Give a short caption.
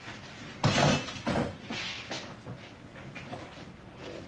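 Knocks and bumps as people move about a small room.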